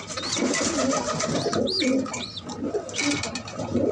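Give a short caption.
Domestic pigeons at a nest with a squab.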